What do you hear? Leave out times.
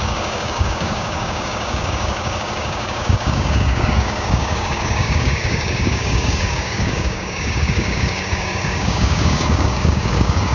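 Fire truck's diesel engine note falling as it slows to a stop.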